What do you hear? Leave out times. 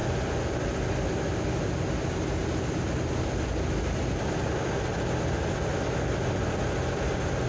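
Steady road and engine noise of a vehicle cruising at highway speed, heard from inside the cabin as an even low drone.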